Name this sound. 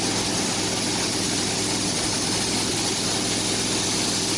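spray gun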